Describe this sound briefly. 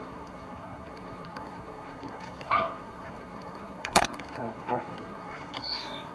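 Geese honking and ducks quacking.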